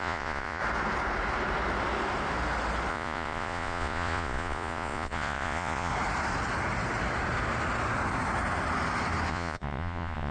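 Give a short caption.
Steady hum of city road traffic.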